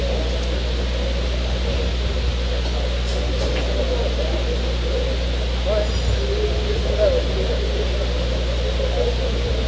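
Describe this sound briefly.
Background murmur of voices in a pool hall over a steady low hum, with a few faint clicks of pool balls from other tables.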